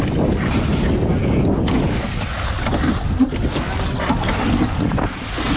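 Strong wind buffeting the microphone, with waves splashing around a small rowing boat on choppy water.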